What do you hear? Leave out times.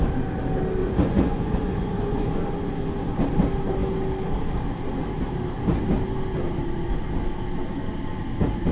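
Onboard running sound of a JR East 701 series electric train car (IGBT-VVVF inverter, MT65 AC traction motors) slowing down under its brakes: the motor and inverter whine falls steadily in pitch over a low rumble. The wheels click over rail joints.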